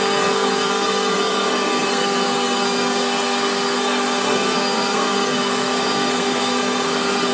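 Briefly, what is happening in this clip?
Steady electrical hum made of several unchanging tones over a faint hiss, the noise of the recording equipment, with no other sound standing out.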